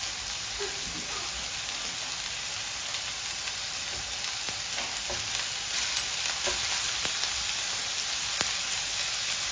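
Diced onion, carrot and peas sizzling steadily in hot oil in a frying pan while boiled potato is crumbled in by hand. A few sharp clicks of the wooden spoon against the pan come in the second half.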